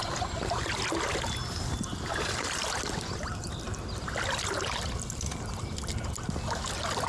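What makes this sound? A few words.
water splashing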